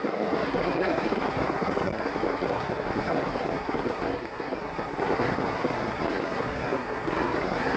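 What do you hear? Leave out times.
Wind rushing over a bike-mounted action camera's microphone as a bicycle rides along a wet road, rising and falling with the ride, with the hiss of tyres on the wet tarmac underneath.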